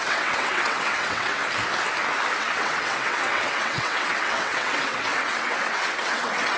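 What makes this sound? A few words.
applause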